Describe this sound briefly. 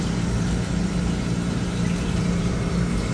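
Steady low mechanical hum with one constant tone over a low rumble.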